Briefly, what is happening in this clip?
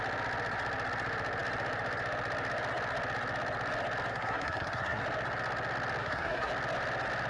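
Zetor 25 tractor's two-cylinder diesel engine running steadily as it drives, loud, heard from right beside its upright exhaust stack.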